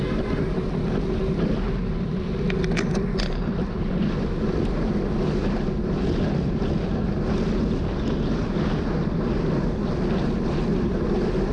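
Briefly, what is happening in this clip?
Motorcycle engine running steadily at cruising speed, with wind buffeting the microphone.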